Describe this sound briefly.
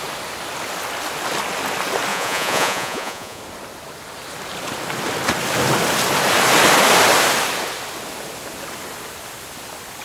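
Small waves washing up onto a sandy beach.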